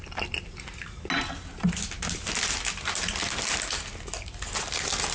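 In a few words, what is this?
chewing, plastic packet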